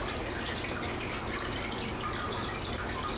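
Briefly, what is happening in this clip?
Fish tank water trickling and bubbling, a continuous patter of small quick drips, over a steady low hum.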